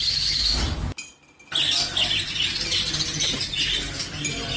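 Budgerigars chirping and warbling in a busy, continuous chatter, broken by a brief silent gap about a second in.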